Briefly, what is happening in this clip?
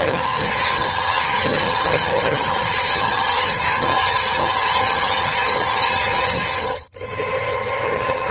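Electric hand mixer running steadily with a constant whine, its beaters churning flour into creamed butter and sugar.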